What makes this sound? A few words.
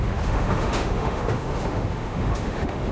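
ambience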